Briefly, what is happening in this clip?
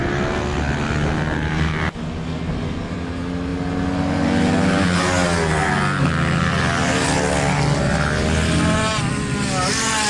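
Small mini-moto motorcycle engines revving and passing, their pitch rising and falling repeatedly.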